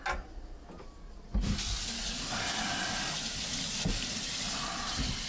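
Kitchen tap turned on about one and a half seconds in, water running steadily into the sink, with one sharp knock about four seconds in.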